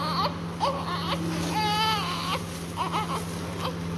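Newborn baby, minutes after birth, crying in short high-pitched cries, with one longer wavering cry about two seconds in. A steady low hum runs underneath.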